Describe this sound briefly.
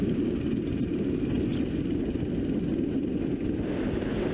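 Onboard sound of a 9 hp four-stroke racing kart engine running hard, its note dropping as the kart slows for the corners and rising again as it accelerates out onto the straight.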